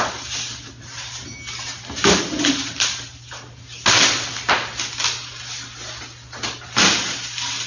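A string of sharp thumps and knocks, three loud ones about two, three and a half and six and a half seconds in with smaller ones between, as white foam packing pieces are struck. Under them runs a steady low hum.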